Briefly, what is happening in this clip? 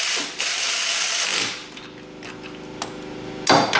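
Pneumatic air ratchet running in short bursts as it drives bolts in.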